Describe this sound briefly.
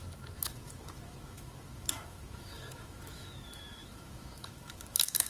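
Close-up eating sounds.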